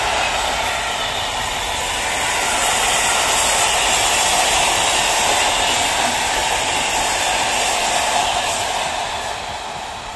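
Passenger coaches of a long locomotive-hauled express train rolling past at speed: a steady rush of wheels on rail that fades near the end as the train draws away.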